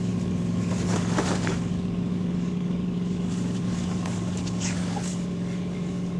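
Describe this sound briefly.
A steady low hum.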